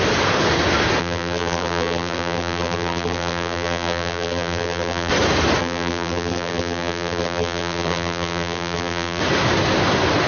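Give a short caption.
Mixed freight train's cars rolling past close by: steel wheels running over the rails in a steady, loud wash of noise.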